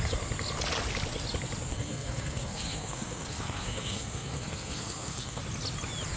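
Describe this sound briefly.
Waterside outdoor ambience: birds calling, with short chirps and a few lower calls, over a steady high-pitched buzz.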